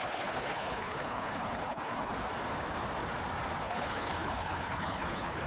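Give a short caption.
BNSF diesel locomotives rumbling as they approach at slow speed.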